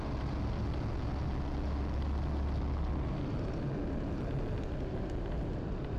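Waggon & Maschinenbau railbus under way, heard from inside the cabin: its underfloor diesel engine runs with a steady deep drone over the rumble of wheels on the rails. The deep drone eases about three seconds in.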